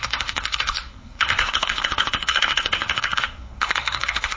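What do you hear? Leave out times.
Fast typing on a stock Keychron Q4 60% mechanical keyboard with clicky Gateron G Pro Blue switches and Keychron OSA double-shot PBT keycaps: a dense stream of sharp key clicks.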